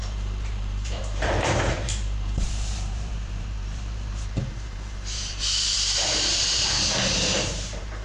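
A breathy hiss lasting about two seconds near the end, from a hit of e-cigarette vapour. Before it come a short rustle and two small knocks of handling, over a steady low hum.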